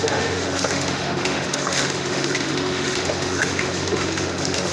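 Sea water lapping and trickling around a camera held at the surface, with many small sharp droplet ticks. A steady low hum runs underneath.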